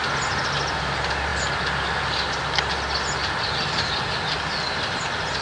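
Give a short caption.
Steady hiss of rain, with small birds giving short, high chips and squeaky calls scattered throughout.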